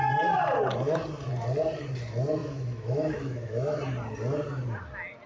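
A motorcycle engine idling, its pitch wavering slightly, then switched off shortly before the end, under people talking and calling out.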